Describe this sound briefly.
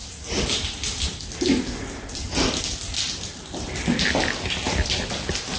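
Footsteps scuffing and crunching over grit and debris on a concrete floor, with irregular scrapes and rustles.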